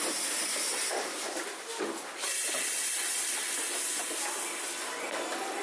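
Compressed air hissing out of a Keifuku Randen Mobo 21 retro tram's air system just after it has stopped, in two loud bursts, the second fading away over a few seconds. A faint steady hum comes in near the end.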